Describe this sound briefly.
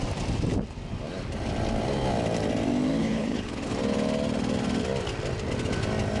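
Enduro dirt bike engine running under way, heard close up from the rider's own bike. It holds steady revs for stretches, and its pitch rises and falls in between as the throttle opens and closes.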